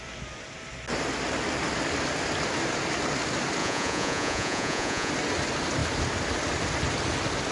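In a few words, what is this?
stream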